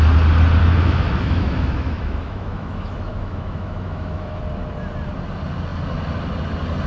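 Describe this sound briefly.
Heavy diesel logging trucks driving past on the road, with other traffic.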